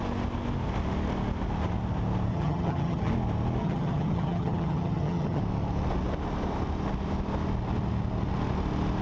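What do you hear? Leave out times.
KTM 1290 Super Duke R's 1301 cc V-twin running under way at a steady cruise, its pitch holding mostly level with a few slow rises and falls as the throttle changes, over steady wind rush on the microphone.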